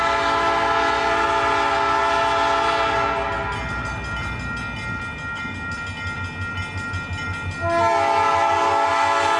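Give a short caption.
Nathan P5 five-chime air horn on an EMD GP9RM diesel locomotive sounding two long blasts.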